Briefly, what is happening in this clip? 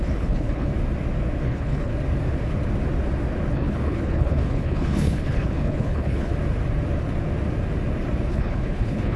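Car driving, with engine and tyre noise heard from inside the cabin.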